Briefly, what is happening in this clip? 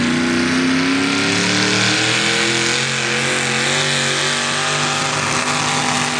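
Hot rod V-8 engine of a modified Farmall pulling tractor at high revs, pulling a weight sled.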